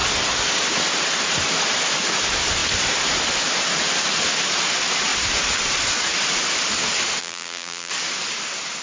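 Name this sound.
stream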